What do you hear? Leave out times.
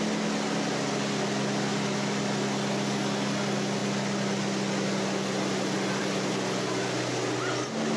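Trailer-mounted rice mill with a double polisher running, a steady machine hum.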